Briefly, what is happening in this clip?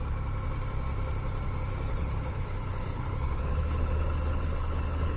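Honda GL1500 Gold Wing's flat-six engine running steadily at low road speed.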